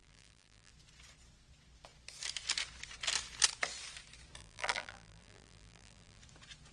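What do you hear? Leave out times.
Electrical tape being pulled, stretched and wrapped by hand around an antenna cable connector.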